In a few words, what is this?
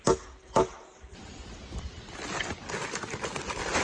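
wooden mallet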